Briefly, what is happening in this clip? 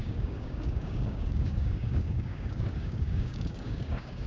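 Wind buffeting the microphone over the rumble of a mountain bike riding fast down a dirt trail.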